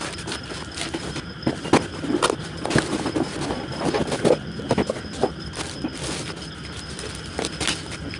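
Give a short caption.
Hands unwrapping a parcel: plastic wrapping and tape being torn, cardboard flaps handled and a plastic bag rustled. It comes as a string of crackles and rips.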